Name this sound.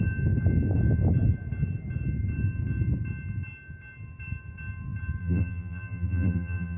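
crossing bell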